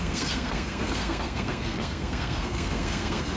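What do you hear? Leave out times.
New York City Subway train of R160 cars pulling in and passing close by, growing louder as it nears. Its wheels clack over the rail joints.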